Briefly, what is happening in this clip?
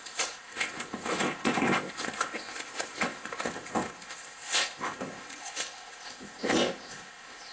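Metal exhaust nuts and bolts clicking and clinking against each other as they are dropped into and shaken in a small zip-lock plastic bag: a run of irregular small clicks.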